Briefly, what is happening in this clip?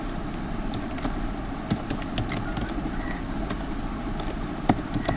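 Computer keyboard keys clicking irregularly as an email address is typed, with a few sharper clicks.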